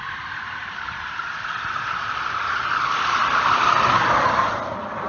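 Rear tyres of an electric-converted Ferrari 308 GTE squealing through a smoky burnout, building to their loudest about four seconds in, then easing off. No engine note: the car runs on an electric motor.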